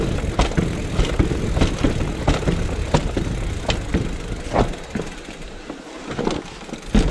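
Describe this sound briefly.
Mountain bike rolling down a cobbled, stone-paved lane: a steady low rumble from the tyres on the stones.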